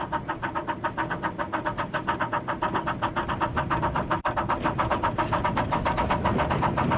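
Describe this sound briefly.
Miniature-gauge steam tank locomotive hauling a passenger train, its exhaust beating in a rapid, even rhythm. It grows steadily louder as the train approaches.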